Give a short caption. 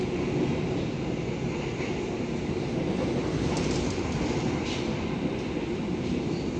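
Passenger train running on the rails: steady wheel-and-track noise with now and then a sharper click.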